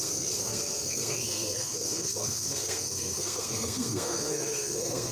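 Indistinct voices of several people talking at a distance, over a steady high-pitched insect drone.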